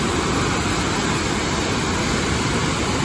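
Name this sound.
river rapids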